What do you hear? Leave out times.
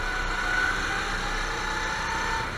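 Go-kart engines running, several karts at once, with repeated rising whines as they accelerate.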